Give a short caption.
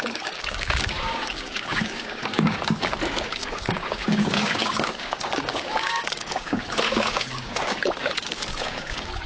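Water running steadily from a pipe spout into plastic buckets, with splashing as a mixture is worked by hand in a plastic basin.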